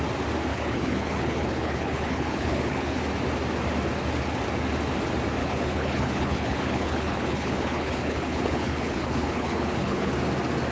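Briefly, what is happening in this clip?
Steady low hum with an even hiss from shop machinery running unchanged.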